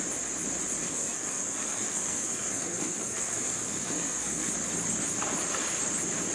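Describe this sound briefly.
Insects trilling steadily in a high, unbroken drone, over a low, uneven rumble.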